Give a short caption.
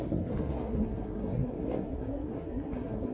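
Steady hum of commercial kitchen equipment with a constant low tone, broken by knocks and thumps as a pizza is cut with a rocker blade and handled on a steel counter.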